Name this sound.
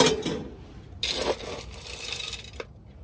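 wood pellets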